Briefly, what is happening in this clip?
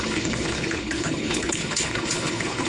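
Tefal Perfecta drip coffee maker brewing, with hot water gurgling and coffee dripping into the glass carafe over a steady hiss.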